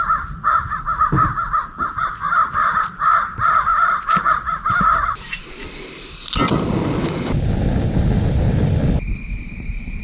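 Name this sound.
bird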